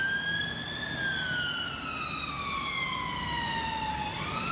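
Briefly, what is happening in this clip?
Police car siren on the slow wail.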